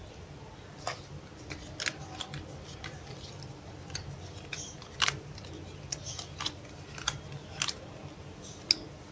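Playing cards being dealt one at a time onto four piles on a cloth-covered table: faint, irregular flicks and snaps, about ten of them, over a faint steady low hum.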